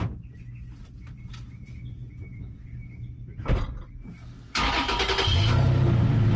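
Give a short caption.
A few scattered knocks and clicks.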